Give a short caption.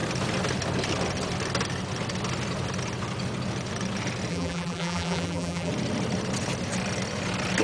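1973 Cadillac Calais's 472 V8 engine running steadily at low revs, heard from inside the cabin as the car creeps along.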